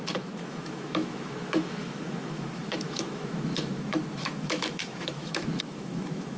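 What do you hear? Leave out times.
Irregular sharp taps and clicks, single and in quick clusters: tree sparrows pecking grain off a concrete floor.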